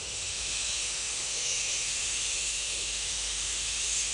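Steam locomotive letting off steam with a steady, even hiss.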